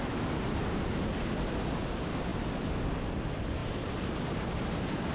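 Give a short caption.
Whitewater rapids rushing in a steady wash of water noise.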